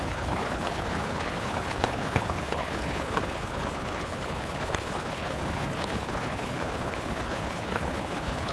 Hiddenseer Str., Berlin, Germany - Autumn rain falls onto knotweed leaves in the Hinterhof
Steady rainfall recorded with the microphones on the ground sheltered under Japanese knotweed leaves. Two year ago there was a cherry tree is this Hinterhof. It provided much tasty fruit. Sadly it began to lean over and was cut down; almost the only act of gardening that has ever happened here. Now Japanese knotweed has taken over. Such an invasive plant.